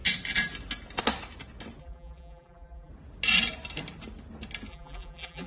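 Hand assembly of a metal-frame dining chair: two short scraping rustles, about a third of a second and three and a half seconds in, among scattered small clicks and knocks of metal parts and tools.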